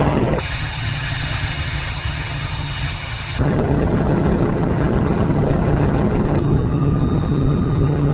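Russian Mi-28 attack helicopters in low flight: steady rotor and turbine noise with a high whine over it, the sound changing abruptly about a half, three and a half and six and a half seconds in.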